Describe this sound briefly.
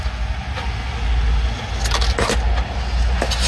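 A few faint snips and paper rustles from paper scissors cutting a piece of scrapbook paper into a tag shape.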